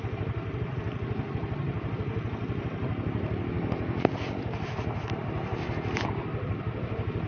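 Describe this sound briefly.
Motorcycle engine running steadily while riding, over a steady rush of road noise.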